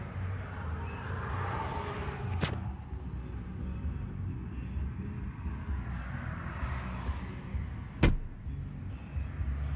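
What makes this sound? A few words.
truck cab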